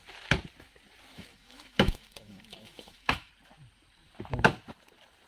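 Sharp chopping strokes at a steady pace, about one every one and a third seconds.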